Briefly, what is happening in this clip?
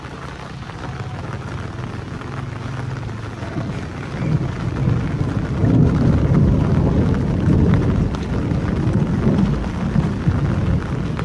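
Heavy rain falling steadily.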